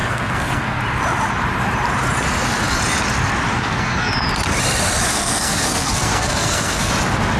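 Electric RC monster truck driving across grass and dirt, its motor and tyres making a steady noise under wind rumble on the microphone, with a sharp click about four and a half seconds in.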